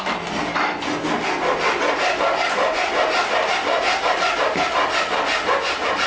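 Hand blade shaving wood clamped in a shaving horse: quick repeated scraping strokes, several a second, as the blade pares thin shavings off the piece.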